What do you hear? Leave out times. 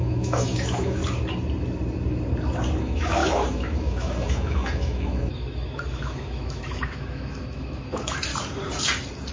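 Water in a small bathtub: a steady run of water.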